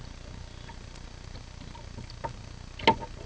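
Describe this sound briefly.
Steady low rumble of wind and choppy water on a kayak-mounted camera, broken by a few sharp knocks on the plastic kayak.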